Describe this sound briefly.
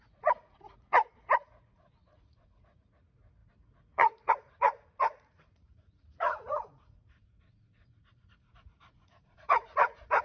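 Dogs barking: a few scattered single barks.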